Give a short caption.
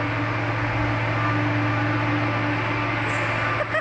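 Steady drone of a large ship's engines and deck machinery: a low hum with a few held tones.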